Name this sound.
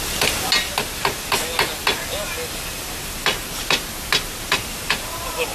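hammer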